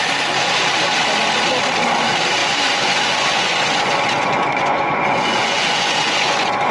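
Steady hubbub of many voices mixed with general hall noise in a crowded exhibition hall.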